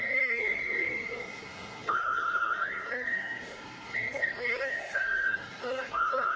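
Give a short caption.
A whistled tune: held notes with fast warbling trills and quick upward slides from one pitch to the next.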